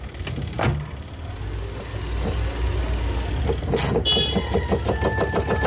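Samsung 7.2 kg twin-tub washing machine's spin tub running with a low hum, a sharp click about a second in, then from about four seconds in a rapid knocking rattle that speeds up. The rattle comes from the spin tub running off balance because the clothes inside are not evenly placed.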